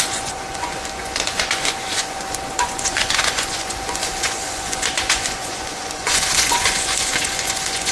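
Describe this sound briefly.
Onion slices being cut over a pot and dropping into hot oil, heard as scattered sharp clicks and taps, with the oil sizzling gently on a low flame.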